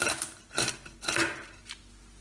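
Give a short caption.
Kitchen knife chopping walnuts on a bamboo cutting board.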